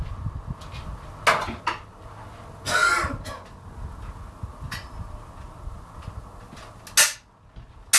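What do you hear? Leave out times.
Several short coughs of a man practising with a cigar, between knocks and low rumbling handling noise on the microphone.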